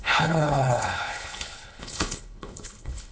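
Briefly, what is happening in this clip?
Hard plastic graded-card slabs clicking and clacking against each other as they are handled and shuffled.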